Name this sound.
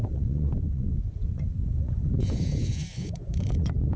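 fishing reel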